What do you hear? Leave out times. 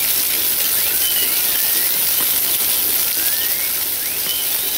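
Small birds chirping and calling faintly over a high background hiss.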